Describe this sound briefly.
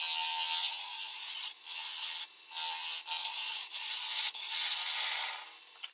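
Bowl gouge cutting the inside of a wooden bowl spinning on a wood lathe: a loud, hissing cut with a few short breaks, over the lathe's steady hum.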